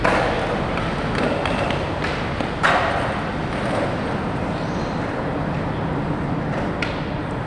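Skateboard rolling on smooth concrete, its wheels giving a steady rumble, with a few sharp clacks and thuds from the board landing. The loudest impact is about two and a half seconds in, and smaller knocks come near the start and about six and a half seconds in.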